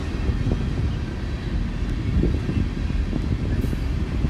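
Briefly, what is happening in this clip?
Freight train rolling past: a steady low rumble of steel wheels on the rails, with a dense run of clicks as the cars go by.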